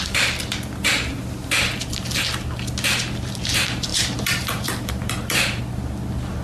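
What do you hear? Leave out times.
Papillon puppies' and a border collie's claws clicking and scratching on a wooden floor and rug as they play: a scatter of quick irregular ticks and scrapes.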